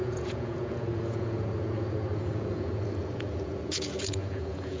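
A passing motor vehicle's engine, which the trainer takes for a motorcycle, humming low and steady, with two sharp clicks about four seconds in.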